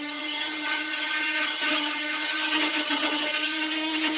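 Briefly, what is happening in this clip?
Corded oscillating multi-tool buzzing as it cuts into a trailer's sheet-metal siding, its pitch dipping slightly under load, with the blade rasping against the metal.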